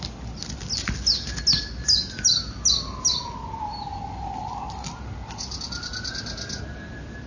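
A songbird singing faintly: a run of about six quick, falling high notes that grow louder, then a short buzzy trill a few seconds later.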